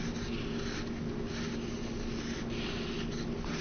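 Felt-tip marker writing on paper in a series of short scratchy strokes, with a steady low hum behind it.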